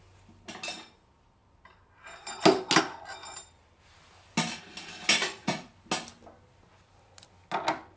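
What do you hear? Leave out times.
Steel lathe chuck and fittings clanking and clinking as they are handled and fitted at the lathe's headstock spindle.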